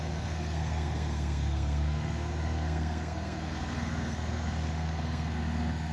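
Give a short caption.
Tractor engine running steadily while it pushes an ice-resurfacing unit across the rink.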